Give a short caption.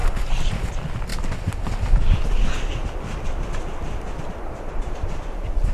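Small birds chirping rapidly while the hunter moves.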